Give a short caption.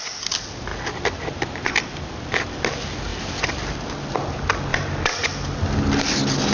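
Handheld corner-rounder punch clicking and snapping as it cuts the corners of a cardstock card: a dozen or so sharp, irregular clicks.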